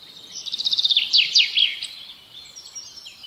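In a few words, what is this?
bird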